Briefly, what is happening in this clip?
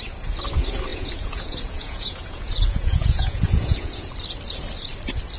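Kune Kune piglets rooting and grazing in grass, with soft animal sounds, under a steady background of bird chirps.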